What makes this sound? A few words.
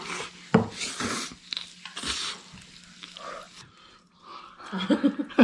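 slurping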